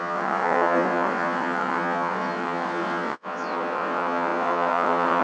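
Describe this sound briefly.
Steady outdoor rushing noise with three short, high, falling bird chirps.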